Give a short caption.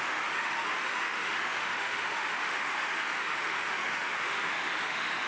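Steady, sustained applause, an even wash of clapping that neither builds nor fades.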